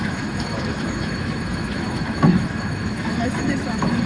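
Train station hall ambience: a steady low rumble with indistinct voices, and one short louder sound about two and a half seconds in.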